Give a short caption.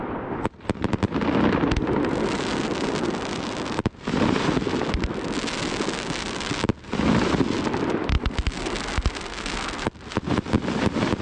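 Aerial fireworks, rockets and shell bursts, going off without a break: a dense crackling din packed with sharp bangs close together, with only short lulls now and then.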